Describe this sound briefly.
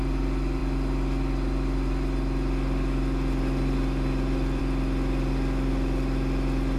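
Stock-class pulling tractor's diesel engine running hard at a steady pitch as it drags the sled.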